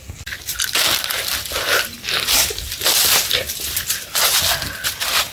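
Light, irregular crunching and rustling of footsteps through dry leaves and brush, starting about half a second in.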